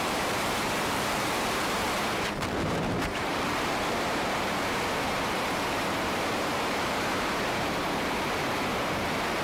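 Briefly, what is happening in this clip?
Wind rushing over the microphone of a motorcycle at road speed, with the Honda CBR250R's single-cylinder engine running steadily underneath.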